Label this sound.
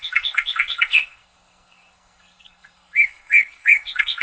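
bird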